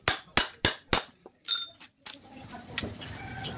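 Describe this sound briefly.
Hammer striking a steel punch to drive the old rivets out of a truck brake shoe.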